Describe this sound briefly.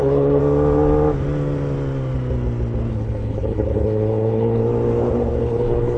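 Kawasaki ZX-10R superbike's inline-four engine heard from the saddle while riding, its note rising as it accelerates and stepping down at gear changes.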